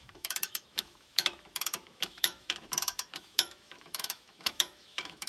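Socket ratchet clicking in quick bursts as its handle is swung back and forth, turning the forcing screw of a C-frame ball joint press that slowly pushes an upper ball joint into a steering knuckle.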